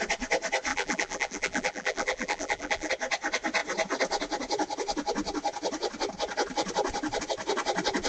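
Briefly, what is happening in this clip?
Ballpoint pen scratching across paper in rapid back-and-forth hatching strokes, with a few brief pauses.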